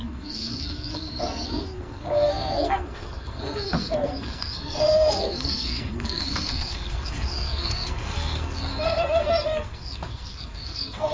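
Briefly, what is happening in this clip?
Collared doves cooing over and over.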